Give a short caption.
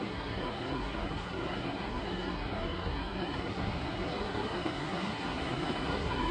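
TGV high-speed train rolling slowly along a station track.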